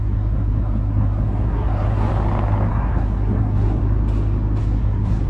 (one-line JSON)
{"title": "Berlin: Vermessungspunkt Friedel- / Pflügerstraße - Klangvermessung Kreuzkölln ::: 27.11.2013 ::: 13:22", "date": "2013-11-27 13:22:00", "latitude": "52.49", "longitude": "13.43", "altitude": "40", "timezone": "Europe/Berlin"}